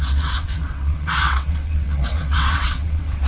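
Felt-tip marker pen writing on a notebook's paper page in a few short, soft strokes, over a faint low steady hum.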